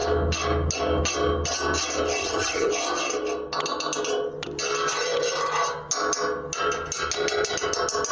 Via Leone Amici, Serra De Conti AN, Italia - tappo di birra
Il suono del tappo di birra fatto cadere ripetutamente, in un piccolo spiazzale che si affaccia alle mura.
Recorded with SONY IC RECORDER ICD-PX440
26 May 2018, 15:25